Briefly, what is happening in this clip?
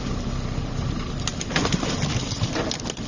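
Engine of an all-terrain vehicle on large low-pressure tyres running as it crawls over rough ground, its pitch rising and falling with the throttle, with scattered knocks and scrapes from the bumps and brush.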